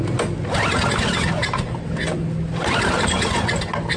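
Two pulls on the recoil starter of a Craftsman Eager-1 chipper vac's 5 hp engine, each a short run of whirring, rattling cranking that dies away without the engine firing: a cold start of an engine that has sat unused a long time.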